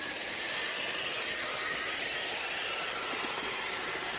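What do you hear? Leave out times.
Battery-powered O-gauge toy steam locomotive running on plastic-roadbed track, its motor and gear drive whirring steadily.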